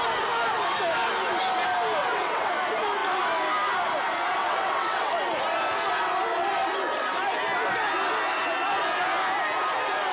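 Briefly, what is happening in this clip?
Close-up crowd of players and fans celebrating a championship win, many voices cheering and shouting at once.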